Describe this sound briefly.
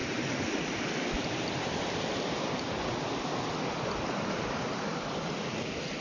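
Shallow brook running, a steady rush of water.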